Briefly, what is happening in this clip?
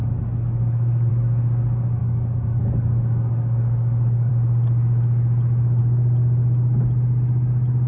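A Nissan Z sports car's engine and exhaust droning steadily while driving, a loud deep steady tone.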